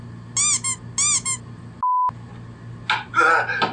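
Two quick pairs of high, pitch-arching squeaks, then a short steady beep during which all other sound is cut out, as in a censor bleep. A voice follows near the end.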